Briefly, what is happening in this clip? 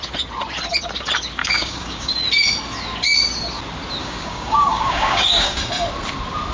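Small birds chirping and calling.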